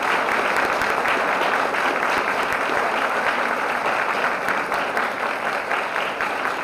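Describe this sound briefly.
Audience applauding.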